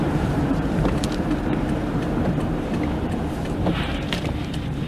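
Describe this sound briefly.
Tyre and road noise of a car on a wet motorway, heard from inside the cabin, slowly growing quieter as the car brakes from highway speed.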